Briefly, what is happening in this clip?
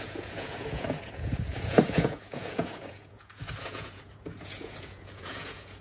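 Tissue paper rustling and crinkling as it is handled in a cardboard gift box.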